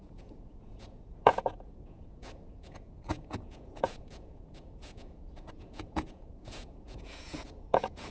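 Carving mallet tapping a chisel into a wooden panel: a run of light taps, about two to three a second, with two harder, ringing blows, one about one and a half seconds in and one near the end.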